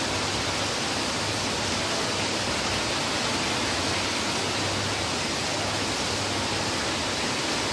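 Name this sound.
rain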